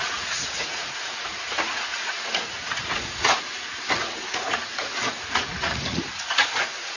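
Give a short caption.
Concrete pan mixer running, its paddles churning a gravel and cement mix with a continuous gritty rattle, broken by frequent clicks and knocks as buckets are handled and emptied into it.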